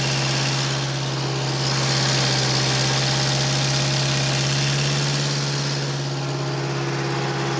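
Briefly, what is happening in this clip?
Bobcat 610 skid steer's engine running steadily just after a cold start.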